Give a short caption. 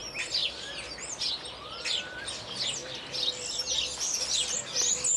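Several common starlings on overhead wires calling together.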